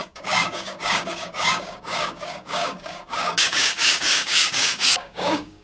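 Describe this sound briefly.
Hand tools rasping and shaving along a wooden guitar neck as its facets are carved down to a rounded profile.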